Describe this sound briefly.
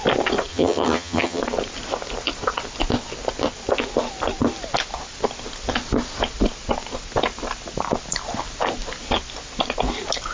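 Close-miked chewing and biting of chocolate-chip-topped cream puffs with whipped cream, soft wet mouth sounds broken by many small sharp crunches at an irregular pace.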